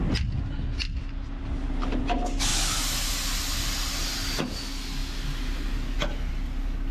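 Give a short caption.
Heavy truck idling with a steady low hum, among scattered knocks and clicks.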